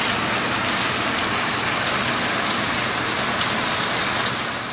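Theatrical rain effect: water from perforated overhead pipes, broken into droplets by window-screen material, falling and splashing onto the flat stage deck with a steady sound of heavy rain. It fades away at the very end.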